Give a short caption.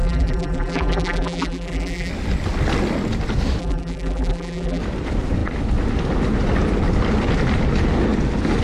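Mountain bike riding along a dirt trail: wind buffeting the microphone over the rumble of the tyres, with frequent sharp clicks and knocks from the bike.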